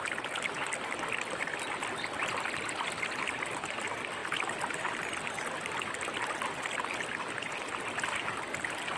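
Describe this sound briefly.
Mountain stream flowing steadily: a continuous rush of splashing, trickling water.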